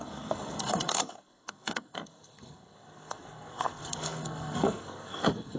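Clicks and handling noises from the diesel filler cap and fuel door of a Volkswagen Amarok pickup, dropping to near silence about one and a half seconds in. This is followed by a faint steady background with a few light knocks.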